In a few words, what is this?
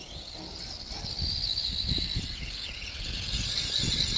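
RC car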